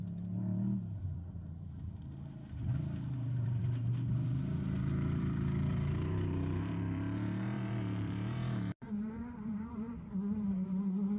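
Off-road desert race truck engines at high revs as the trucks race past, the pitch shifting with the throttle and the sound growing louder about two and a half seconds in. After a sudden break about eight and a half seconds in, another truck's engine comes in with a wavering pitch as it revs.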